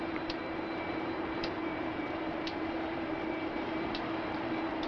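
Steady machinery hum inside a submarine, one low tone over a rushing hiss, with faint ticks about once a second.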